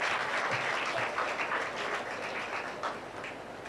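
Applause: many hands clapping, dying away near the end.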